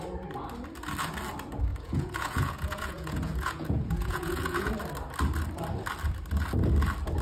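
3x3 Rubik's cube being turned quickly by hand during a solve: a rapid, uneven run of clicks and clacks from its plastic layers. A single louder, deeper knock comes about six and a half seconds in.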